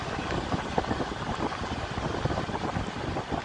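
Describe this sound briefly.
A vehicle driving along a road: steady engine and road noise, with wind buffeting the microphone.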